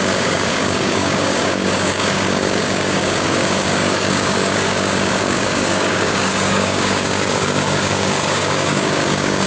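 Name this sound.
propeller aircraft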